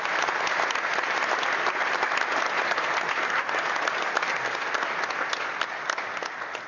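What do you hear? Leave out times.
Audience applauding.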